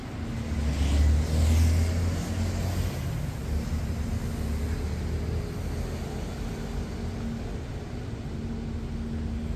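City street traffic: a motor vehicle passes close about a second in, its low engine rumble loudest over the first few seconds, over a steady traffic rumble.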